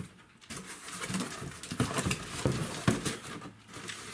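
Large cardboard box being handled: its flaps folded shut and the box tilted and shifted by hand, giving irregular knocks, rubs and scrapes of cardboard.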